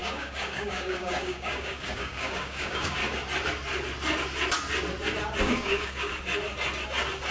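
Quick, even back-and-forth rasping strokes of a hand tool worked against a hard material, like a saw or file, during aluminum cabinet installation work, with a louder knock about five and a half seconds in.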